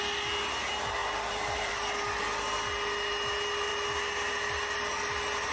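One Step hot-air brush hair dryer running on its high setting: a steady motor whine with the rush of blown air.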